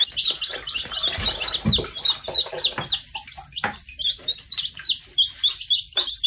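A brooder full of baby meat chicks peeping, a rapid stream of short, high, overlapping peeps, with a few soft knocks among them.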